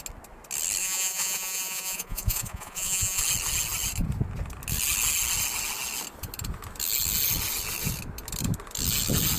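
Fishing reel being cranked to bring in line, its gears making a fast ratcheting whir that stops briefly about every two seconds, over a low rumble.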